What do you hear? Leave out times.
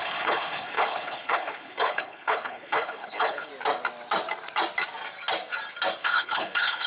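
Rapid metallic clicking of a hand tool working on an excavator's bucket hydraulic cylinder, metal on metal with a slight ring.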